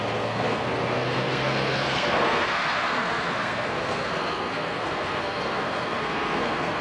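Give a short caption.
Diesel-hauled freight train running on the tracks below.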